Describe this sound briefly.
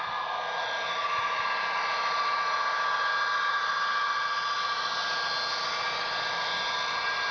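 HO scale model train running along the track.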